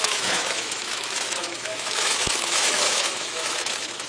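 Thin plastic bag rustling and crinkling as hands grip and turn the bagged security tag, with a sharp click early on and two short low thumps.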